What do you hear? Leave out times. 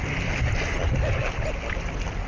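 Steady wind noise on the microphone.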